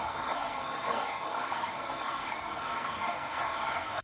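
Handheld gas torch burning with a steady hiss, its flame warming the aluminium crankcase around a bearing bore so the new bearing can slide in. The hiss cuts off suddenly near the end as the torch is shut off.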